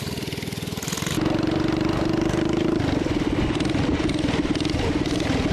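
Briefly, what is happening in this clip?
Small engine of a motorized drift trike running and revving, rising and falling in pitch as the trike drifts.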